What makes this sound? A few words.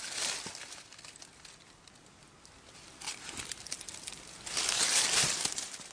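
leaves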